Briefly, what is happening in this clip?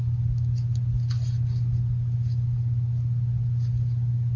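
A steady low hum with a few faint light clicks and taps of paper pieces being handled during cardmaking.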